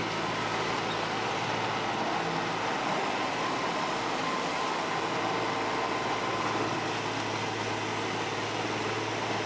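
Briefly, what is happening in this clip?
Miniature GP40-outline locomotive's engine running steadily while the train is on the move, heard from the car just behind it, along with a steady rush of wheel and track noise.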